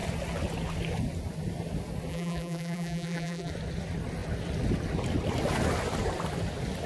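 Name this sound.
ocean waves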